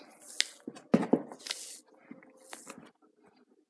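Skin being pulled and peeled by hand off a partly frozen domestic rabbit carcass: irregular tearing and crackling of the membrane and rustling of the fur, with a few soft knocks about a second in.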